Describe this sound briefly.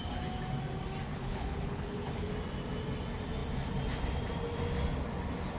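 Rusich (81-740/741) articulated metro train accelerating away from a station, heard from inside the car: a steady low rumble of the running gear under a whine from the traction drive that slowly rises in pitch.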